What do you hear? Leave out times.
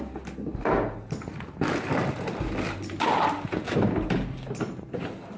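Hard plastic toy-kitchen parts and a cardboard box being handled: several sharp knocks and clatters with rustling between them.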